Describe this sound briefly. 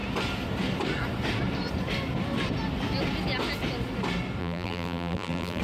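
Passenger train coaches rolling past at close range: a continuous low rumble with a dense, irregular clatter of wheels over the rail joints.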